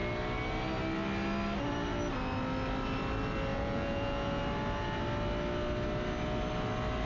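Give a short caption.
Lamborghini Huracán GT3's naturally aspirated V10 at full throttle, heard onboard: it climbs in pitch and drops back at each quick upshift, several times.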